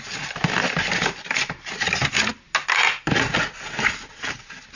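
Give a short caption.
Cardboard packaging and plastic wrap being handled as a speaker is slid out of its box.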